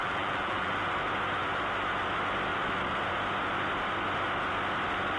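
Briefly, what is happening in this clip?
Vehicle engine running steadily at cruising speed, mixed with road and wind noise. It is very loud and constant, with a steady low hum under a dense hiss, and the pitch does not change.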